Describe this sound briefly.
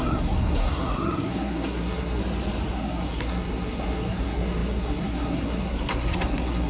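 Caterpillar 313 hydraulic excavator running steadily under work, its diesel engine and hydraulics heard from the cab, with a few sharp knocks from the bucket and arm.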